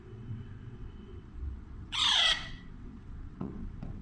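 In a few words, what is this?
parrot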